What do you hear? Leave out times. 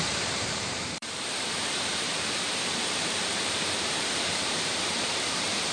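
Waterfall cascading over rock ledges into a pool, a steady rushing heard close up.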